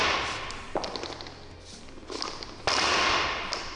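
A barbell loaded with bumper plates lands on the gym floor twice, about three seconds apart, during repeated power cleans. Each landing is a sudden clatter lasting under a second, and a lighter knock comes about a second in.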